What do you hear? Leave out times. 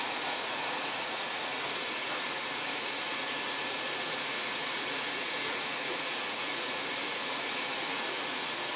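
1997 Fadal VMC4020 CNC vertical machining center running, a steady whir with a thin high whine held throughout, as its table traverses along the X axis.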